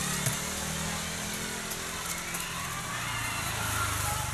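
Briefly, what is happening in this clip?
Street traffic.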